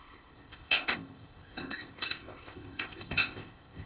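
A wrench clinking against the steel and brass fittings of a steam engine's low-pressure crosshead while the jam nut on the wrist pin bearing is worked. About six sharp metallic clinks, each with a short ring, the loudest near the end.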